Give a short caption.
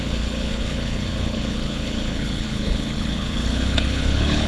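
ATV engine running steadily while riding.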